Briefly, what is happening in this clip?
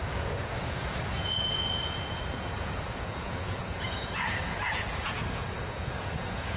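Freight train of open-top hopper cars rolling away down the track, a steady low rumble.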